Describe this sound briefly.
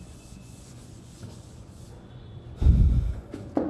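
Felt chalkboard duster rubbing over a blackboard in repeated strokes, wiping off chalk.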